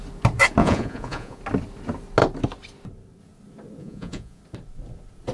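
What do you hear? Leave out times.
Handling noises from wooden cabinetry and cable.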